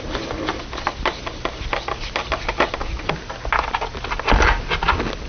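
Irregular light clicks and rattles of a handheld multimeter's plastic case and its test leads being handled, with a dull thump about four and a half seconds in.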